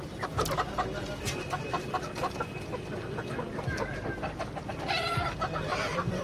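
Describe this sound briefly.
A flock of chickens clucking, many short calls overlapping.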